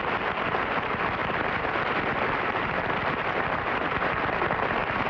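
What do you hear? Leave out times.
Studio audience applauding, a steady even clapping.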